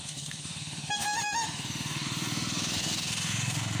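A motorcycle engine running on the road alongside, growing louder as it comes closer. There is a short, steady high beep about a second in.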